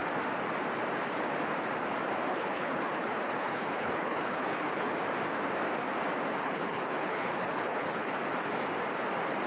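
Heavy downpour with floodwater rushing through a street: a loud, steady rush of water with no breaks.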